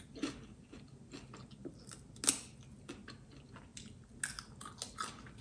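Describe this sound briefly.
Close-miked chewing and biting on a fried chicken wing, faint, with scattered small crunches and wet mouth clicks.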